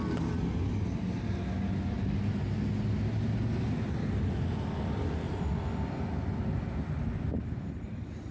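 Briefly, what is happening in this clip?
Steady road traffic of buses and cars passing.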